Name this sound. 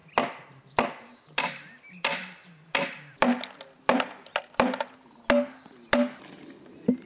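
hatchet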